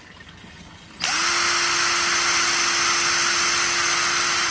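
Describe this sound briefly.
DCK cordless drill boring a hole through the centre of a plastic scrub brush.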